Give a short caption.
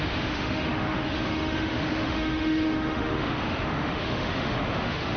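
Sport motorcycle engine running at steady high revs, heard from the bike over heavy wind rush at road speed.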